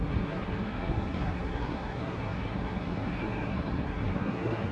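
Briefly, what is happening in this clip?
Jet airliners heard from a distance.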